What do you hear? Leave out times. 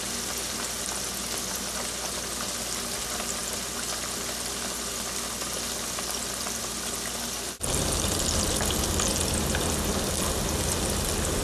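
Morel mushrooms frying in a pan: a steady sizzle dotted with small crackles. It gets louder.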